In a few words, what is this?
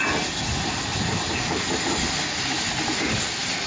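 steam locomotive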